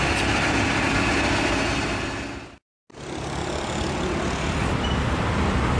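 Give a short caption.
Vehicle noise.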